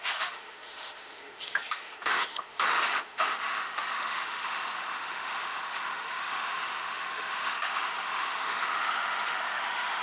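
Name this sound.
torch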